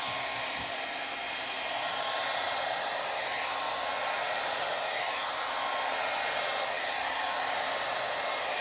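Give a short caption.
Handheld hair dryer running steadily on its cool setting, blowing air over wet acrylic pour paint on a canvas.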